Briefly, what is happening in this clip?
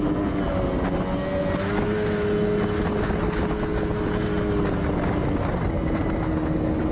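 Jet-drive outboard motor on an aluminium jon boat running under way, its engine pitch dipping and climbing back several times as the boat runs the river.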